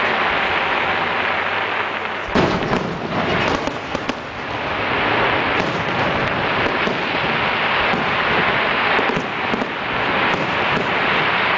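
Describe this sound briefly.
Aerial fireworks display with shells bursting in quick succession: many sharp bangs over a steady, dense noise that never lets up.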